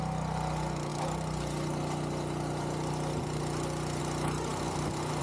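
Boat engine running steadily at a constant pitch, a low even hum with no change in speed.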